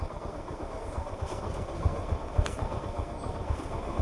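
Yamaha Lander 250's single-cylinder four-stroke engine running at low speed as the motorcycle rolls along a dirt track, with irregular low thumps, the strongest about two seconds in.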